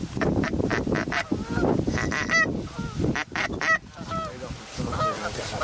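Goose honking: many short, clipped honks in quick succession, over wind rumble on the microphone.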